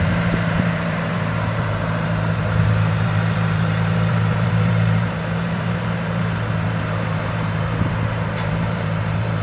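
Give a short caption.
Construction machinery engine running steadily at a low, even hum.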